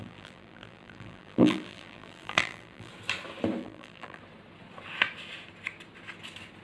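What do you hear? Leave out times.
Sheet of printer paper rustling and crinkling as its corners are folded and creased flat by hand: a run of short, irregular crackles.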